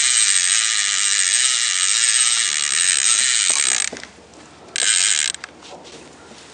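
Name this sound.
fishing reel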